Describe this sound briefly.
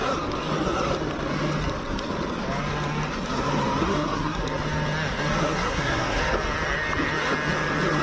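Sur-Ron 7 kW electric dirt bike being ridden: the whine of its electric motor rises and falls with the throttle over a steady rushing noise.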